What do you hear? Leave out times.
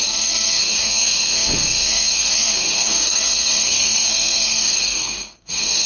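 Small brushless electric motor, driven through an ESC from an RC transmitter's throttle, spinning up in three spells with short stops between: a high whine that rises and falls in pitch as the throttle is worked up and down.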